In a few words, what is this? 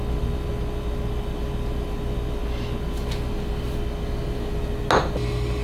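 kitchenware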